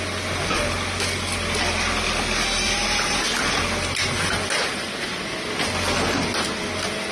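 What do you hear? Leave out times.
A bulldozer demolishing a mud-walled house and its boundary wall. The engine hums while clattering crashes of breaking wall and falling debris come in several bursts.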